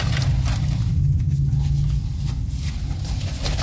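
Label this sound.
paper wrapper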